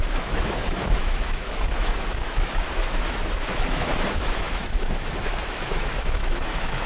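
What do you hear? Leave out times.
Sea waves breaking and washing over a rocky stone shore, the surf rising and falling in surges, with a steady low rumble of wind on the microphone.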